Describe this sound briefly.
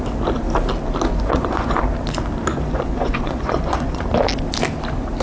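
A person biting and chewing boneless fried chicken.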